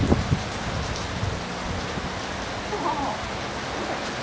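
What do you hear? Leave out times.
Heavy rain falling steadily on pavement and parked cars, an even hiss.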